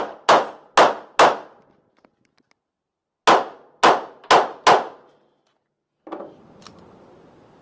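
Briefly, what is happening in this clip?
Handgun fired in quick strings during a practical-shooting course of fire.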